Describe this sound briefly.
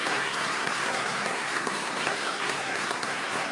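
Audience applauding.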